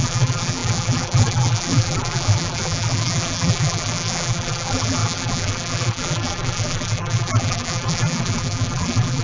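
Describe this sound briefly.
1964 Chevelle's 383 cubic-inch stroker V8 idling steadily through its stainless steel dual exhaust, with a deep rumble.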